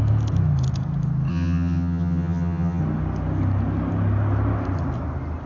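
A motor vehicle engine running nearby: a steady low hum whose pitch rises about half a second in and that fades near the end.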